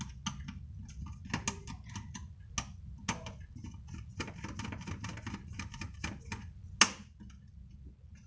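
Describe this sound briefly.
A satellite dish receiver's casing being opened by hand with a screwdriver: a run of sharp clicks, taps and small scrapes from screws and plastic and metal parts.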